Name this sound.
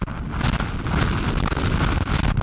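wind noise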